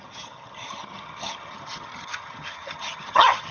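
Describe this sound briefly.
A Staffordshire Bull Terrier playing with a big hard plastic ball: a steady run of knocks and clatter from the ball.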